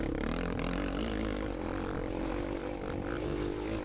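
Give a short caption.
Honda 400EX quad's single-cylinder four-stroke engine running under load while riding, its pitch rising and falling as the throttle is worked.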